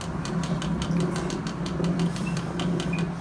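Clockwork spring motor of an HMV Monarch horn gramophone being hand-wound at its side crank: a run of quick, irregular clicks over a low, steady whirr.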